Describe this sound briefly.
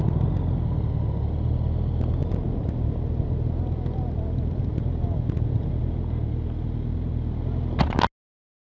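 Motorcycle engine running, heard from a camera on the bike.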